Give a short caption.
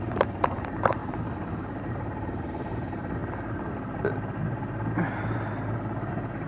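A fishing boat's outboard motor running steadily at low trolling speed, with a low hum, and scattered clicks and knocks over it.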